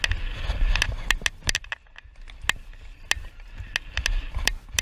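Mountain bike being ridden over a rough trail: irregular sharp clunks and rattles from the bike hitting rocks and roots, over a steady low rumble.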